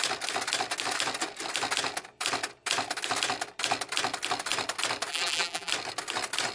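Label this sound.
clicking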